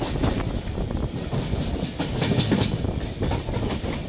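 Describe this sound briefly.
Track sound of an LHB passenger coach running at speed, heard from the open door: a steady wheel-on-rail rumble and wind, broken by sharp clacks over rail joints and points several times.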